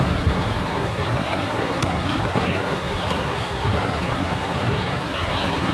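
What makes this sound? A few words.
rain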